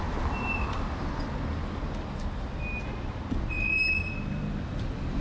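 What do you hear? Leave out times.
Electric scooter riding on a city street: wind buffeting the handlebar-mounted action camera's microphone over a steady road rumble.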